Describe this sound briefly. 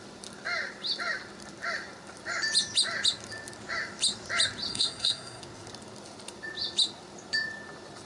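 Small songbirds calling: many short, high chirps scattered throughout.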